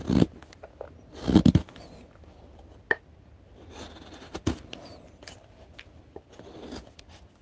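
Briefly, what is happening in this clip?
Carving knife slicing long shavings off a wooden goblet stem: several short scraping cuts.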